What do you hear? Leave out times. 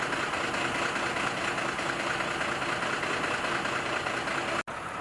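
Steyr fire engine's diesel engine idling steadily. After an abrupt cut it becomes quieter, with a single short knock a little later.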